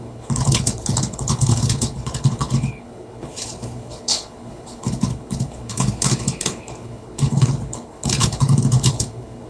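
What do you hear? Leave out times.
Typing on a computer keyboard.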